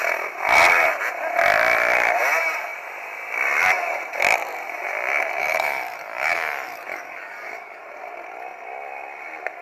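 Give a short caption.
Off-road enduro motorcycle engines revving and running over the voices of onlookers, with several loud low thumps hitting the microphone.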